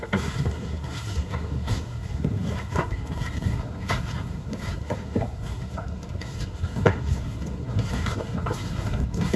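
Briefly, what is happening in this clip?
Raw butternut squash cubes being tossed by hand in a metal air fryer basket: irregular soft clicks and knocks of the oiled cubes against each other and the basket.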